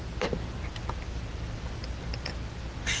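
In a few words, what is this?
computer mouse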